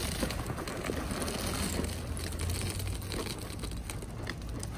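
Ice cubes pouring into a plastic kiddie pool, clattering and crunching as they land on the pile and on the dogs, then fading to scattered clicks as the pour tapers off.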